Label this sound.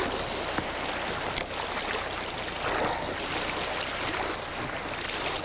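waves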